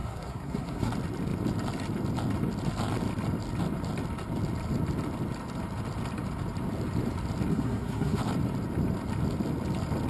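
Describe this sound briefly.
Steady low rumble of wind and road vibration picked up by a handlebar-mounted GoPro Hero 2 on a bicycle riding over a paved path, with a few faint ticks.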